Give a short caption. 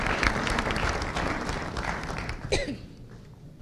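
Audience applauding.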